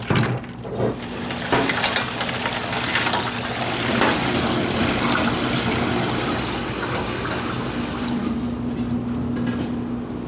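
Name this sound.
running water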